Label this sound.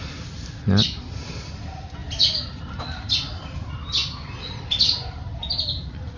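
bird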